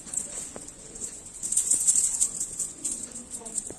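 Light rustling and small clicks from a pink fabric hair accessory being handled, growing busier about two seconds in.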